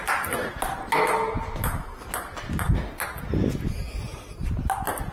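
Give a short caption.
Table tennis rallies.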